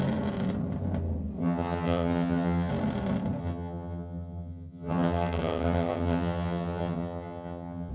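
Lowered Chevrolet Silverado pickup's engine revved in three long pulls: the pitch climbs, holds high for a few seconds, then drops, with fresh revs about one and a half seconds in and again about four and a half seconds in.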